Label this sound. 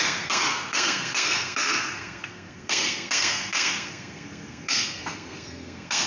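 hammer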